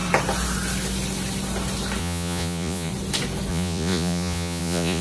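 Tiger prawns frying in hot olive oil in a pan: a steady sizzle with scattered pops.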